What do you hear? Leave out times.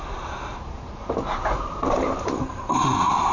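Household items being handled and set into a plastic storage tote: scattered knocks and light clatter.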